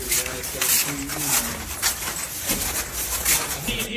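Indistinct voices of people talking under a steady din, with scattered short knocks and clatter.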